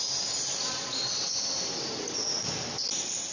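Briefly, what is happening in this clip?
Basketball sneakers squeaking again and again on a wooden court during play, in short high-pitched chirps.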